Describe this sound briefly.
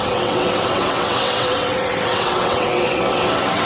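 Hoover bagless upright vacuum cleaner running steadily on a shag rug, its motor giving a constant airy roar under a steady whine. Scattered clicks come from grit and small debris being sucked into the nozzle.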